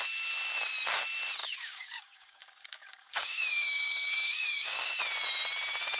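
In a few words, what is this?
electric drill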